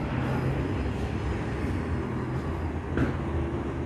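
A steady low mechanical rumble with a faint hum, like a vehicle engine running. There is a short knock about three seconds in.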